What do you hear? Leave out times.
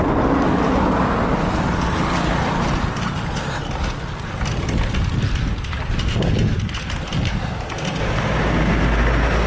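Wind rushing over the microphone while cycling on a road.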